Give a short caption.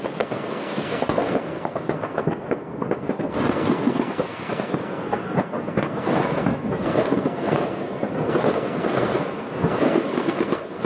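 Many fireworks and firecrackers going off at once: a dense, unbroken crackle of bangs and pops.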